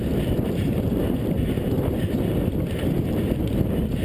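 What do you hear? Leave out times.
Wind buffeting the microphone of a camera riding on a mountain bike, mixed with the rumble of knobby tyres on a rough dirt trail. Now and then the bike gives a brief knock or rattle over bumps.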